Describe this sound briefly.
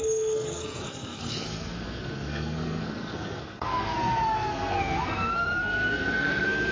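Heavy diesel semi-truck engines in a run of short clips, running and revving with a deep, steady drone.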